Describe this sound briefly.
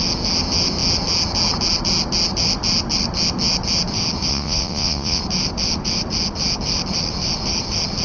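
Insects chirring in a steady, rapidly pulsing high-pitched chorus.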